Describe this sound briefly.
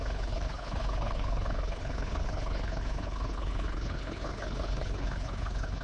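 Classic Mercedes-Benz diesel engine idling steadily.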